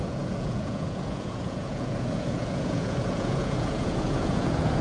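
Force Traveller police van's engine idling steadily, growing slowly louder.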